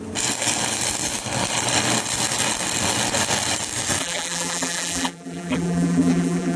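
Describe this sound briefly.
Stick-welding arc from a Forney 235 AC/DC welder burning a 6011 electrode on steel.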